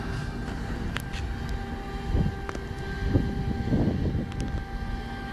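Heavy engines running steadily: a low rumble with a constant hum, swelling a few times, with some sharp knocks and clicks.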